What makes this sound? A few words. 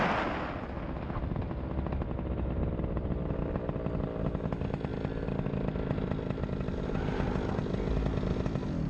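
paramotor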